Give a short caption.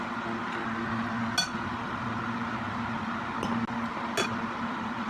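Metal spoon and fork clinking and scraping against a plate while eating.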